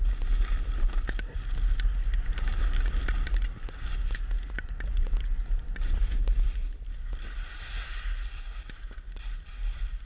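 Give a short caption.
Wind buffeting a GoPro's microphone while skiing downhill: a heavy, steady rumble. Over it.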